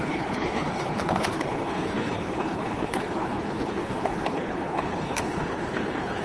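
Steady outdoor background rumble and hiss with scattered sharp clicks, a quick run of four about a second in and single clicks later.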